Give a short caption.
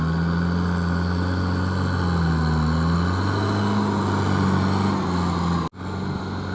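Kubota M6240SU tractor's diesel engine running under load while it tills a flooded paddy field, its pitch wavering slightly as the load changes.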